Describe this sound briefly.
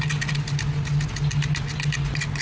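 Coconut husk being pulled apart and its fibres scraped off the shell with a knife.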